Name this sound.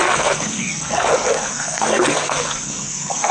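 wading footsteps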